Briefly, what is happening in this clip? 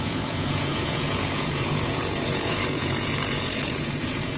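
Handheld pulsed laser cleaner stripping a metal surface: a steady, dense hiss over the machine's low hum.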